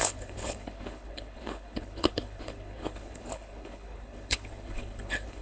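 Close-miked chewing of a mouthful of tahu gejrot: soft wet mouth clicks and smacks, thick in the first second, then sparse single clicks.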